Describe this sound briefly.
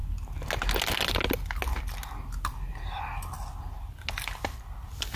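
Pocky chocolate-coated biscuit sticks being bitten and chewed close to the microphone: a few sharp crunches.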